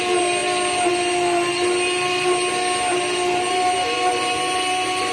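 Rotary tool running as the spindle of a small desktop CNC router, its bit engraving a logo into a log slice: a steady motor whine with a light cutting hiss.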